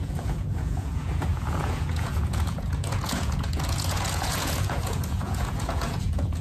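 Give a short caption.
Zipper on a massage gun's black hard-shell carry case being pulled open in several long strokes, with rustling as the case is handled.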